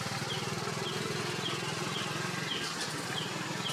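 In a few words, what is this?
insect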